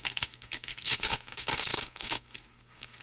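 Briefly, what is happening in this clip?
Foil wrapper of a football trading-card pack being torn open and crinkled.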